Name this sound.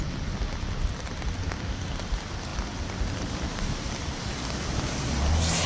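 passing car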